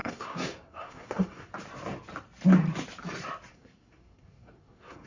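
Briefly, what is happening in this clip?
Two dogs play-fighting, giving short bursts of growling and panting several times, with quieter stretches between.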